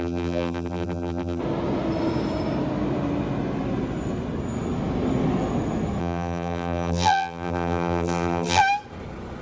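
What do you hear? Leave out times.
Mack LE garbage truck with a Heil Multipack side-loader body pulling up to the curb: diesel engine running.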